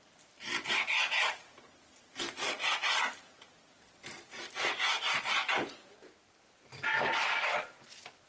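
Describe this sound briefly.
A kitchen knife sawing through raw beef onto a wooden cutting board.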